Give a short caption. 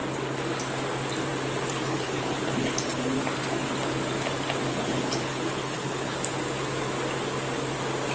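Rice-flour thattai discs deep-frying in oil in an aluminium kadai on medium flame: a steady bubbling sizzle.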